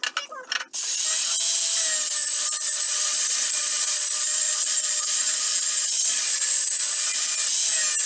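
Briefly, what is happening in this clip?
Angle grinder grinding down a damaged cast-iron leg-bracket tab and old bad welds on a wood-stove base.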